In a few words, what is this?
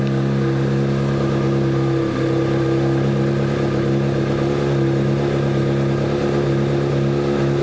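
motorcycle engine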